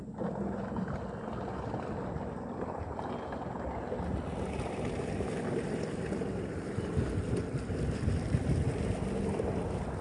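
Wind rushing and buffeting on the microphone, coming in suddenly just after the start and turning brighter about halfway through.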